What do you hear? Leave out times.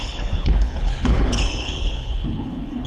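Badminton doubles rally: several sharp racket strikes on the shuttlecock, short high squeaks of court shoes on the wooden floor, and thudding footfalls, echoing in the hall.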